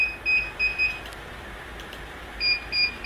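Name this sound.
DVR buzzer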